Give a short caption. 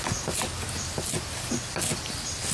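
Kitchen knife cutting limes on a thick round wooden chopping board.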